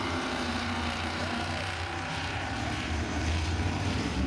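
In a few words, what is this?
powerboat engine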